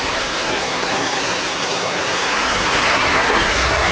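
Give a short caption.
Ocean surf breaking on a beach.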